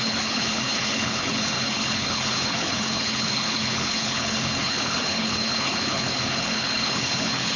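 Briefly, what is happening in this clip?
Vickers Vanguard (Merchantman) airliner's Rolls-Royce Tyne turboprop engines running steadily on the ground, a high turbine whine over a low propeller drone.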